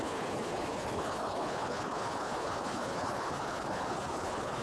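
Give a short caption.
Loud, steady rush of white water from a nearby river waterfall, an even hiss with no breaks.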